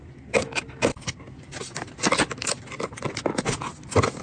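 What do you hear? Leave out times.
Hands opening a small cardboard box and unpacking a plastic wireless mouse: irregular rustling and scraping in short bursts, with scattered sharp clicks.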